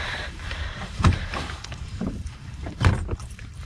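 Two sharp knocks on a fishing boat's deck, about two seconds apart, over a steady low rumble of wind on the microphone.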